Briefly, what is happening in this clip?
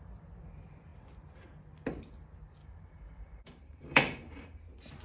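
Plastic drain hose and its fittings being handled on the back of a dryer: four separate clicks and knocks.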